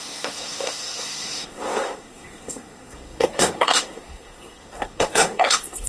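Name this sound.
power tools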